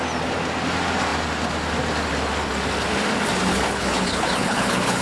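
Vintage saloon car's engine running as the car pulls up, its low note changing about halfway through.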